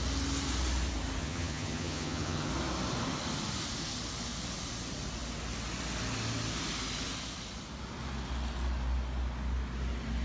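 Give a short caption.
Heavy coaches and trucks passing on a rain-wet highway: tyres hissing on the wet road over a deep engine rumble, swelling as each vehicle goes by.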